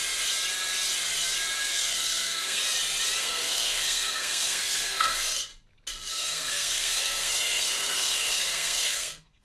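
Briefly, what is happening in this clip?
Variable-speed electric drill spinning a DIY honing tool in a cylinder bore of a Reliant 750cc engine block: a steady motor whine with the hone's stones scraping the bore, on the final honing pass.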